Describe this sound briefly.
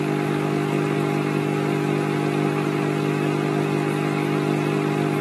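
Steady electric hum of aquarium equipment, an even drone of several pitched tones that does not change.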